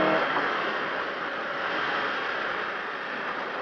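Opel Kadett GT/E rally car heard from inside the cabin. The engine's pitched note drops away about half a second in as the car comes off the throttle for a tight hairpin, leaving a steady rumble and hiss of the car rolling over snowy gravel.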